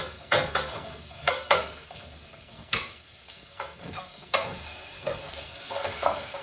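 A metal spoon stirring in a metal cooking pot on a gas stove, knocking sharply against the pot a dozen or so times at uneven intervals, over a steady sizzling hiss from the cooking.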